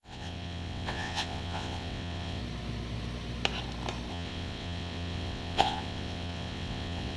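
A steady low hum with a handful of light clicks and taps of a metal spoon against a bowl, spaced a second or two apart. The sound drops out briefly just at the start.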